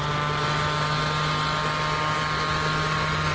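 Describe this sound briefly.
Steady machine hum with a higher whine above it.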